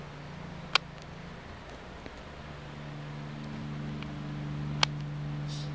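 A steady low hum that becomes fuller about halfway through, with two sharp clicks, one about half a second in and one near the end.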